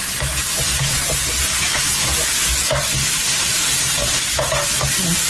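Squid pieces frying with a steady sizzle in a nonstick wok while a spatula stirs and tosses them, with scattered scrapes and clicks of the spatula against the pan.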